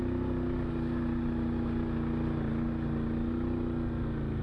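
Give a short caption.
Side-by-side UTV engine running at a steady cruising pitch on a trail.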